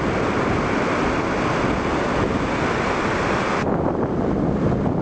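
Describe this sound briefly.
Ocean surf breaking and washing on the shore, with wind buffeting the microphone.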